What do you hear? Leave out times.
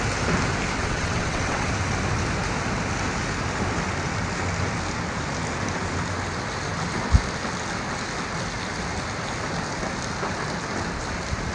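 Steady rain falling and splashing on surfaces.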